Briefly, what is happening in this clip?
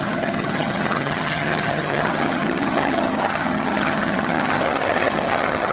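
Light helicopter running steadily as it lifts off and flies low: an even rotor-and-engine drone with a low hum.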